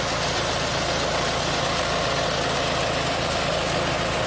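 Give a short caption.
Mini tracked rice combine harvester at work.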